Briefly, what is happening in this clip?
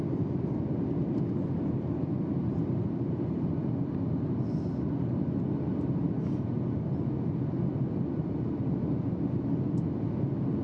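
Steady in-flight cabin noise of a Boeing 737-800 heard from a window seat over the wing: its CFM56-7B turbofans and the airflow blend into a dense, low rush that holds an even level. A few faint high clicks sound now and then.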